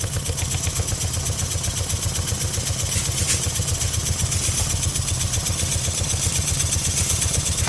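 Small model guillotine-frame single-cylinder steam engine running on steam, beating rapidly and evenly at about five to six strokes a second over a steady hiss.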